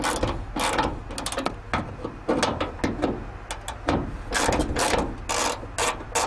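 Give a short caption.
Hand socket ratchet clicking in runs of rapid strokes with short pauses, as a 12 mm bracket bolt is loosened.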